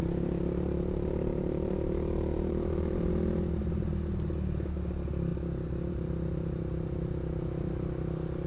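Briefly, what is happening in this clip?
Suzuki Satria F150 fuel-injected single-cylinder engine with an aftermarket racing exhaust, running steadily while the motorcycle cruises at about 40 km/h.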